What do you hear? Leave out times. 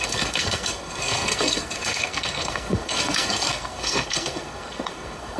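A large rock being moved over stone and gravel, scraping and grinding, with small stones clattering.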